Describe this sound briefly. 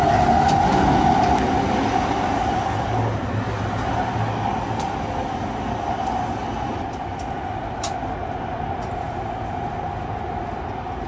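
Steady running noise heard inside a carriage of the Sunrise Seto, a 285-series electric sleeper train, while it is moving.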